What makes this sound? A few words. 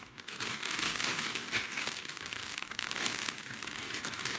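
plastic bag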